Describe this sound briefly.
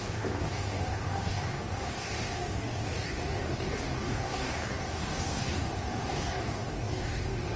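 Fast intermodal freight train of double-stack container well cars and trailer flatcars passing close by: steel wheels running on the rails with a steady heavy noise, a faint ringing, and regular clicks as wheels cross rail joints.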